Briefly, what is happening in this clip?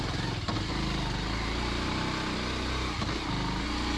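Bajaj Pulsar 150's single-cylinder four-stroke engine running steadily at low revs while the bike rides slowly over a rocky dirt track, with small dips in throttle.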